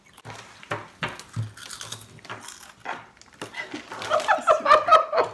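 Crackers and crumbs crunching and crackling on a wooden tabletop. Then, from a little past halfway, a louder stretch of laughter.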